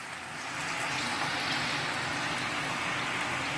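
Coarsely grated raw potato shreds sizzling and bubbling hard in deep hot oil in a kadai, as the water in the fresh shreds boils off. A steady sizzle that swells about half a second in and then holds.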